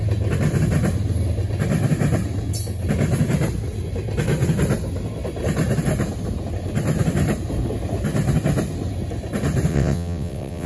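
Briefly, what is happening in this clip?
A freight train of tank cars passing, led by its diesel locomotives (an EMD SD75I and a GE ES44DC).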